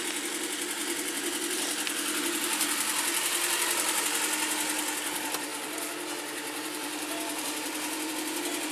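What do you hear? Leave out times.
VAZ-2110's four-cylinder petrol engine running steadily at idle, just restarted after watery fuel was drained from its tank.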